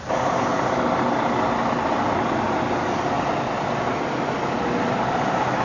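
A steady mechanical drone with faint steady tones in it, of the kind an idling engine or motor makes. It starts abruptly a moment in and holds unchanged.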